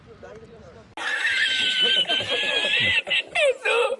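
A man laughing hard in a high-pitched laugh that cuts in suddenly about a second in and breaks into short gasping bursts near the end; before it, a faint voice.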